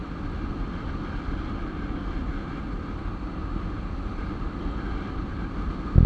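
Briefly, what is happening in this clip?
Bajaj Pulsar motorcycle riding at a steady cruise: engine hum under wind rushing over the microphone.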